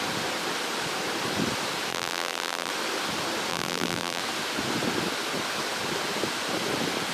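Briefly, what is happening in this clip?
Small waterfall cascading over rocks into a shallow pool, a steady rush of splashing water.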